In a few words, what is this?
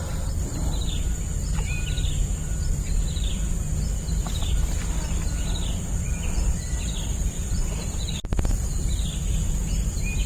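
insects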